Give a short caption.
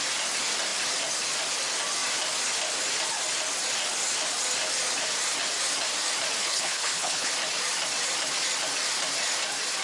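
Screw-making machinery running in a factory: a steady, even din with no distinct strokes.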